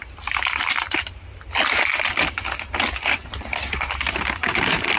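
Spare-part packaging being handled: plastic bags and cardboard boxes crinkling and rustling in irregular bursts.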